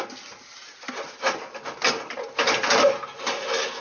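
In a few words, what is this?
metal scraping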